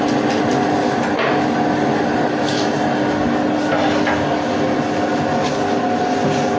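Steady machine hum of kitchen equipment, with a few sharp knocks and clatters as a pizza tray and serving board are handled. The loudest knock comes about one and a half seconds in.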